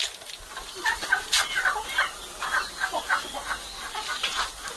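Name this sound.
chicken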